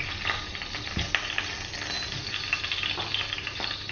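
Hot oil sizzling and crackling in a frying pan as raw beef meatballs are put into it, with scattered sharp spits.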